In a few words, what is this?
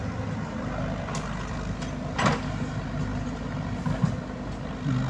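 excavator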